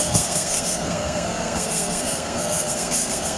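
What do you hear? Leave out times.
Body filler on a car's fender and door being wet-sanded by hand: sandpaper rubbing back and forth over the panel in quick strokes.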